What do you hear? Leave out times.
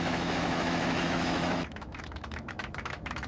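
A UH-1 Huey helicopter running steadily, its turbine and rotor giving a dense noise over a steady low hum.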